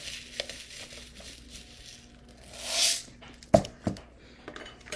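Small glass rhinestones rattling in a plastic bag, then pouring out in a hiss that swells and fades onto a rhinestone template. Two sharp knocks follow a moment later, the first the loudest.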